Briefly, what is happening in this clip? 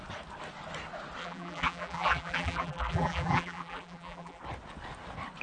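Two boxer dogs play-fighting.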